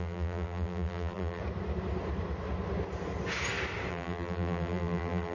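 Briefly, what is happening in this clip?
Slow freight train making a reverse move: tank and hopper cars roll past with a steady rumble and wheel clatter.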